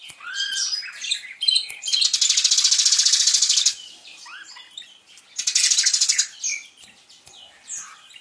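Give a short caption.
A budgerigar and a Eurasian tree sparrow calling back and forth.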